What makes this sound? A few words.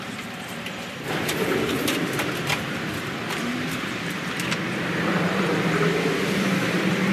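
wind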